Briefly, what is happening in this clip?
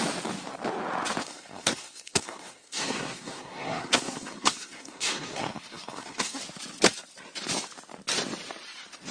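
Metal-bladed shovel chopping and scraping into hard-packed snow and ice: a steady run of crunching scrapes broken by many sharp knocks.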